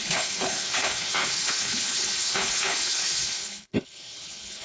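Chopped onions sizzling in oil in a frying pan, with a steel spoon scraping and clicking against the pan as they are stirred during the first second or so. The sizzle cuts out abruptly near the end, then comes back quieter.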